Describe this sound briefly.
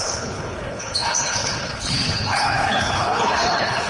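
Indoor volleyball rally: sharp smacks of the ball being served, passed and hit, short high squeaks of sneakers on the hardwood floor, and players and spectators calling out, all echoing in the gymnasium.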